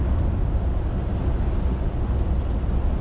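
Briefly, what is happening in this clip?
Scania R450 lorry's 13-litre six-cylinder diesel on the move: a steady low engine drone mixed with road noise, holding an even pitch throughout.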